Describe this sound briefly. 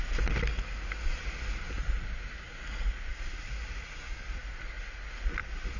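Water rushing and splashing around a stand-up paddleboard on ocean waves.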